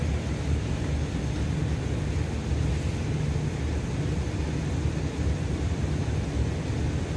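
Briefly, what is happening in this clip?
Steady low rumble and hiss of a diesel-hauled express passenger train at the station platform, its engines running.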